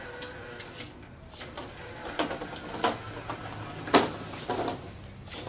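12-volt electric motors of a homemade remote-control 4x4 mower chassis running with a steady whine, then several sharp knocks and rattles from the chassis, the loudest a little past the middle.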